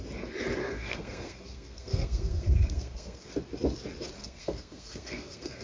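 Thick twisted fibre rope rubbing and rustling against itself and against skin as hands work it into a knot, with small clicks throughout. A few dull low knocks come near the middle.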